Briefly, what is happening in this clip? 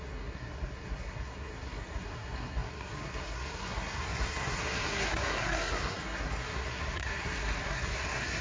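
Car driving through city streets, heard from inside the cabin.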